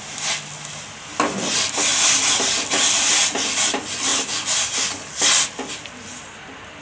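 Granulated sugar added to hot water in a steel pan and stirred with a metal spoon: the grains scrape against the pan bottom in a rough, gritty rasping. It comes in one short stroke about half a second in, then runs almost continuously from about one and a half seconds in and stops about five and a half seconds in.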